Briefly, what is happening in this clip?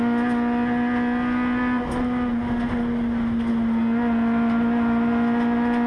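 Race car engine heard from inside the cabin, held at high revs down a long straight, its pitch climbing slowly in each gear.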